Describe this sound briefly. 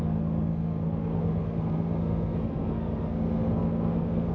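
Cummins L9 diesel engine and Allison B400R six-speed automatic transmission of a New Flyer XD40 transit bus, heard from inside the passenger cabin while the bus drives: a steady low drone whose pitch steps up and down a few times as the bus changes speed.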